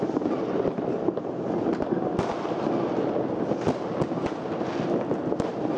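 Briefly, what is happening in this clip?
Fireworks and firecrackers going off all around: a dense, continuous crackle of many small bangs.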